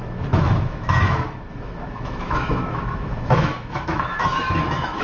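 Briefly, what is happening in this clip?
Ceramic plates and plastic dish racks clattering and knocking irregularly in a commercial dish pit.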